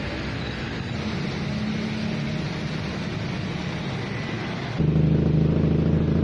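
Custom 300cc two-cylinder engine in a Suzuki Satria FU motorcycle, built with a screamer firing order rather than big bang, idling steadily. About four and a half seconds in there is an abrupt cut to a louder, closer recording of the engine still idling.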